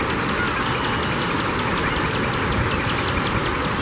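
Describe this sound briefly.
Gulls calling in a feeding frenzy over the river.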